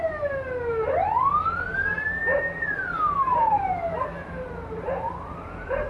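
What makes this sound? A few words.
siren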